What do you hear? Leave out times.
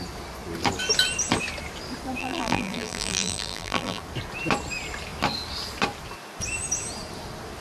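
Small birds chirping repeatedly in the background.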